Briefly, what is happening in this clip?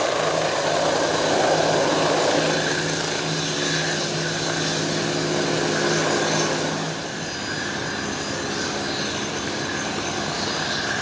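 Two turbine helicopters, a Bell AH-1 Cobra and an MBB Bo 105, running their turboshaft engines and rotors as they lift off and fly a display together.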